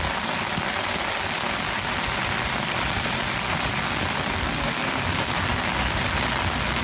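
Heavy rain falling steadily on rock and water, an even hiss without breaks.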